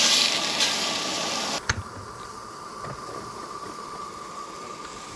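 Hamburger patties and onions sizzling on a hot griddle, a steady loud hiss that cuts off about one and a half seconds in. After it comes a quieter stretch with a faint steady high tone.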